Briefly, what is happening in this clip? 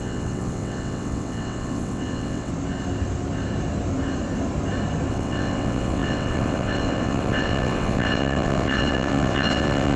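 Amtrak passenger train led by a Siemens ACS-64 electric locomotive approaching and passing.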